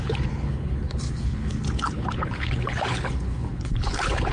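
Kayak-style paddle stroking through calm water beside an inflatable paddleboard, water trickling and dripping off the blade in short splashes, with a louder stroke near the end. A steady low rumble runs underneath.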